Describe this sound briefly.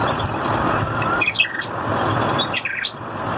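Small birds chirping.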